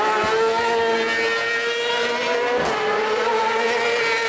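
Superbike racing motorcycle engine held at high revs as the bike runs past along the track. The note climbs at the start, holds steady and high, and breaks off briefly about three seconds in before picking up again.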